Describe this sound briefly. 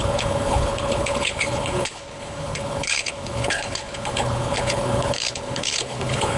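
Socket ratchet clicking in short runs as flywheel bolts are snugged down onto a Chevy small-block 350's crankshaft, ahead of torquing, with light metal clinks of the tool. A steady faint hum runs underneath.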